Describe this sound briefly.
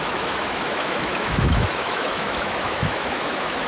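Shallow, rocky river running over boulders: a steady rush of water. A few short low thumps break through it.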